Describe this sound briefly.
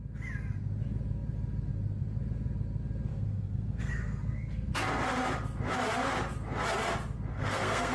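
Scag Cheetah zero-turn mower's engine cranked by its electric starter without catching.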